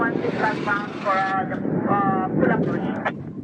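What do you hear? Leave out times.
Air traffic control radio transmissions.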